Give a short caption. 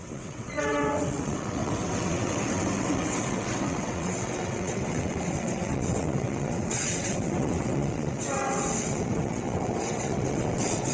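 Passenger train led by a diesel locomotive passing close by.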